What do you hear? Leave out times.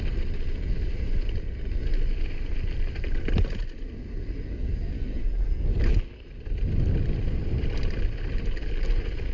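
Mountain bike tyres rolling fast over gravel, with wind rushing over the camera's microphone.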